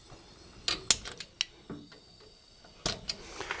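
Brass quick-release hose fittings being uncoupled from an oxy-fuel torch's gas-saver valve: a few sharp metallic clicks and knocks, a cluster about a second in and another near the end.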